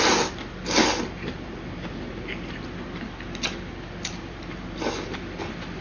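Thick ramen noodles slurped loudly in two quick slurps, then a third about five seconds in, with small clicks of chopsticks and chewing between.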